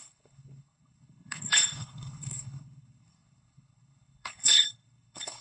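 Two sharp, ringing clinks about three seconds apart: a small dish knocking against a stainless steel mixing bowl as spice powder is tipped in.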